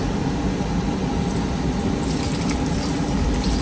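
Hot oil poured from a frying pan over steamed fish with ginger and shallots, giving a faint sizzle with scattered crackles, over a steady low background hum.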